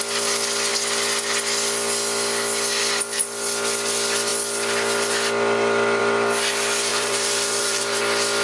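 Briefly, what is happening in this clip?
Hissing spray from a hand-held nozzle on a hose, cleaning dirt and mud off a 1/5-scale RC car, over the steady hum of a motor.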